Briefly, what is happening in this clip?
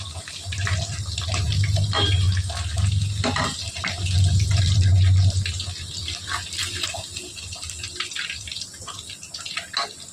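Hot oil sizzling in an aluminium kadhai after frying chicken pakoda, with a steady hiss and many small crackles and pops.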